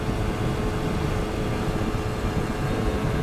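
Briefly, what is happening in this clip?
Simson 50 cc single-cylinder two-stroke moped engine running under way at a steady, held pitch, over a dense low rumble.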